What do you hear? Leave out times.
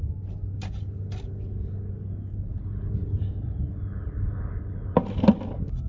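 Scattered hard knocks, clicks and scrapes of quahog clams and beach stones being handled in and against a plastic bucket.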